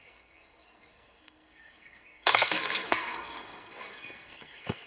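A disc striking the chains of a disc golf basket about halfway through, a sudden loud metallic jangle that dies away over about a second. A sharp click follows near the end.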